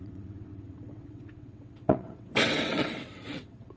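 A man gagging and coughing after a sip of hot water with apple vinegar. A sudden catch in the throat comes about two seconds in, then a loud, harsh cough-like exhale of about a second, and a voiced gag right at the end.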